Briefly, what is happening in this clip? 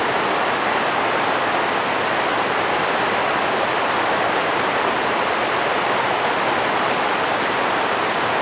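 River rapids rushing over rocks: a steady noise of white water.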